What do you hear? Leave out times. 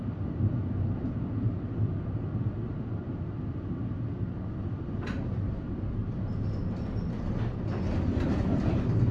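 Valmet-Strömberg MLNRV2 articulated tram running, heard from inside the passenger cabin: a steady low rumble of motors and wheels on rail.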